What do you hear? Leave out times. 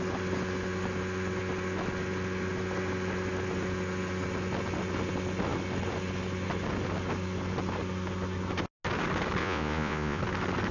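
A small motorboat's engine running steadily at cruising speed, a constant low hum, with wind buffeting the microphone.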